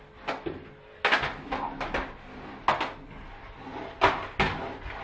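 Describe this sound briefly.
Vacuum cleaner floor head clattering and knocking on the carpet and against the walls as it is pushed about and set upon by a dog.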